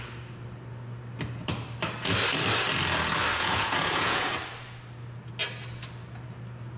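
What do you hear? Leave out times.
Cordless power tool with a 14 mm socket zipping a bolt off a truck's air cleaner mounting: a few short clicks.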